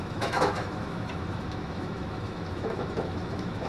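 Hot oil in a deep fryer bubbling and sizzling hard around frozen breaded green tomato slices just dropped in, the ice in them boiling off. There is a brief louder burst about half a second in.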